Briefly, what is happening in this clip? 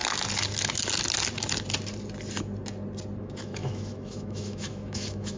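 Foil booster-pack wrapper crinkling and tearing as a Pokémon card pack is opened and the cards are pulled out.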